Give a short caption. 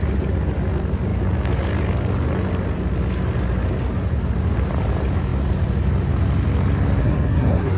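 Several propeller warbirds' piston engines running together on the ground in a loud, steady drone.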